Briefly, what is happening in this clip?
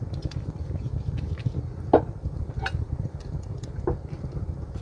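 Dishes and cutlery clinking and knocking.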